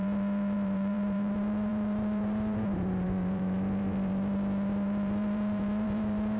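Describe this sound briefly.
Formula 3 race car engine at full throttle.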